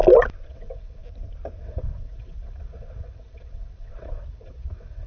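A brief splash at the very start as the camera goes under the sea, then the muffled underwater sound picked up by the submerged camera: a low rumble with faint scattered knocks.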